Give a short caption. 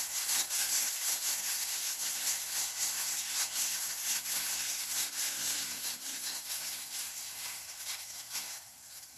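Rustling and crinkling of disposable plastic food-prep gloves as hands shape minced meat into balls.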